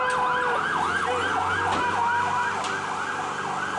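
Police vehicle siren in a fast yelp, sweeping up and down about three times a second, with a few sharp knocks over it.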